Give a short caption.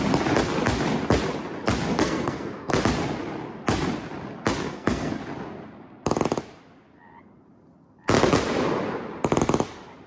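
Master Gold fireworks cake firing volleys of sharp bangs in quick succession.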